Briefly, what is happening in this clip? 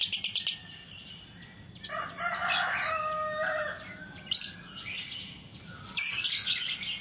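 Caged lovebird chattering in fast, high-pitched trills.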